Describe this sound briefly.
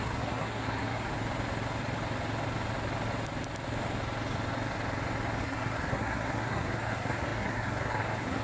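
Steady low mechanical hum of an engine running at idle, over a constant haze of background noise.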